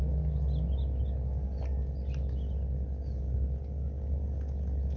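Steady low outdoor rumble with faint, short high chirps, like small birds, about a second in and again near the middle, and a few light clicks.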